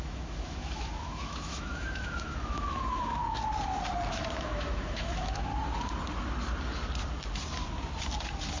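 A siren wailing, its pitch rising and falling in slow sweeps, twice over. Light clicks and scrapes of a cardboard box being handled sound over it.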